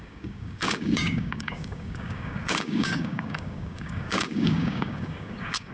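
Century Arms C308, a G3-pattern .308 semi-automatic battle rifle, fired four times, the shots about one and a half to two seconds apart. Lighter metallic clinks come between the first shots.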